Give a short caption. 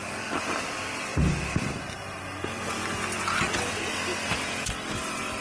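A basketball bouncing and hitting the hoop on a paved driveway, making sharp single knocks at uneven intervals. Behind them a steady mechanical whine runs on.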